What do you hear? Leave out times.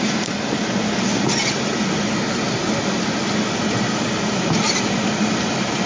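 Steady hum of a running Toyota heard from inside its cabin.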